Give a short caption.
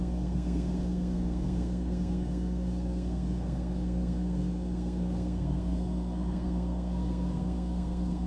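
Laser cutter running while it cuts a wooden board: a steady low hum from the machine, unchanging in level throughout.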